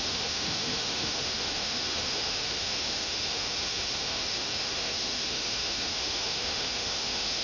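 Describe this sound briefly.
Loud, steady hiss of compressed air escaping from an air leak on a standing New England Central Railroad diesel locomotive, with its engine running low underneath.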